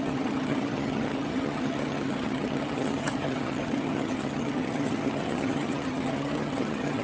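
A steady low mechanical hum, like a small motor running, over a faint background hiss. Faint, quick, high ticks come in during the second half, and there is a single sharp click about three seconds in.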